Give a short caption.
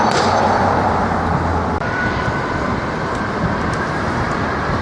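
Freightliner Class 66 diesel locomotive's two-stroke V12 engine running with a low, steady throb as it slowly hauls a container train. A thin, steady high-pitched whine runs underneath.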